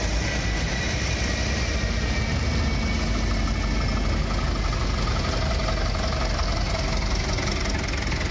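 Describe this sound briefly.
Tractor engines running steadily and loudly, a deep continuous rumble.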